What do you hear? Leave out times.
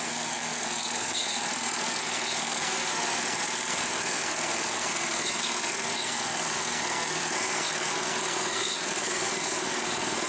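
Engine running steadily at one constant speed, with no revving or change in pitch.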